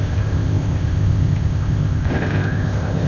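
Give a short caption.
All-terrain vehicle engine running close up, heard from its own handlebars. Its pitch rises and falls as the throttle is worked over rough, wet ground.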